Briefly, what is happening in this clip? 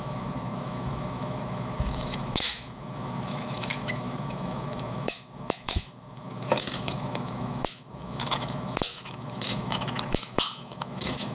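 Plastic ruler being snapped apart by hand: a string of sharp cracks at irregular intervals as small pieces break off one after another.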